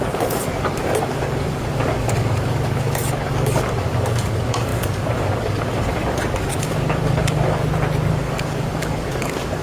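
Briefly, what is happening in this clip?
Rain falling steadily, an even patter with scattered sharp taps of drops.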